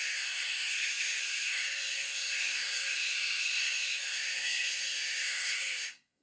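Electric shaver buzzing steadily as it trims a beard, its pitch dipping slightly a few times, then switched off about five and a half seconds in.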